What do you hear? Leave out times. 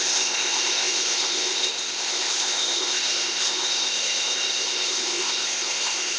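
Shop vacuum running steadily beside a drill press whose plug-cutting bit is boring plugs out of a walnut scrap, the bit's friction against the wood making smoke that the vacuum draws away.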